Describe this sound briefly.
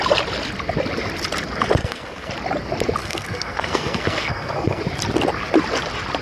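Paddle strokes and water lapping around a stand-up paddleboard on calm sea: irregular small splashes and trickles.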